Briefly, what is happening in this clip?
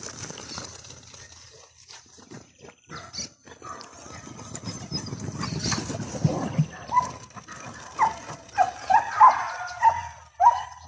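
Dogs attacking another dog.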